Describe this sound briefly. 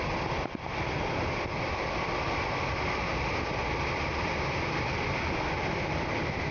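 Skydiving freefall wind rushing over a helmet camera's microphone.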